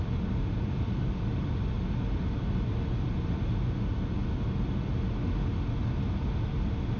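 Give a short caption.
Steady cabin rumble of a Boeing 757-300 on final approach, heard from a window seat over the wing: engine and airflow noise.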